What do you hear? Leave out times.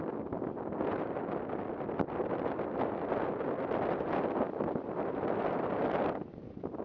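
Wind rushing over the microphone of a moving motorcycle.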